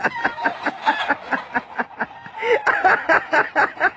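A person laughing hard in a quick, even run of short bursts, about four or five a second, with a louder stretch of laughter about two and a half seconds in.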